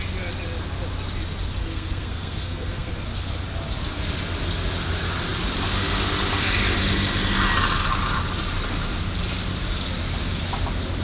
成功國宅, Taipei City - In the Plaza
In the Plaza Community